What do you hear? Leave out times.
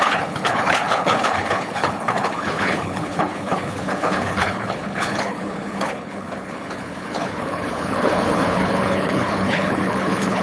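Kobelco SK200 hydraulic excavator working: its diesel engine runs steadily while the steel bucket scrapes and digs through gravel and rock, with frequent clanks and rattles of stones.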